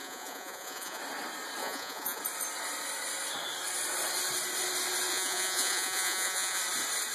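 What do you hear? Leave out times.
Robot vacuum cleaner running, a steady hiss from its motor and brushes, with a few brief knocks.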